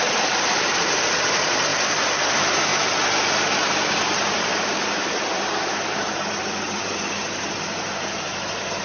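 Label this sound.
car engine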